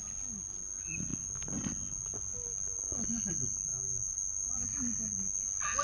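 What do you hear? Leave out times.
Insects trilling in one steady high-pitched note that does not waver.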